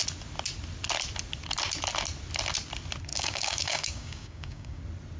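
Skewb puzzle being turned by hand: groups of sharp plastic clicks as its halves twist and snap into place, running through a Z-perm algorithm, stopping about four seconds in.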